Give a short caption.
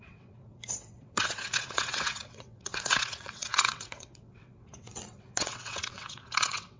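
Chocolate chips rattling in a plastic bowl as a plastic measuring spoon scoops them, and clinking into ceramic mugs as they are tipped in. The sound comes in about ten short bursts with gaps between.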